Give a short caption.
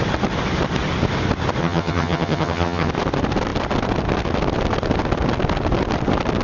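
Small motorboat running steadily at speed: engine noise mixed with rushing water and wind buffeting the microphone.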